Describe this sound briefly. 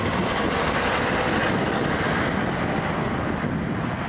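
EMD GT22CW diesel-electric locomotive running as it moves slowly past, its 12-cylinder 645 engine mixed with heavy wind noise on the microphone.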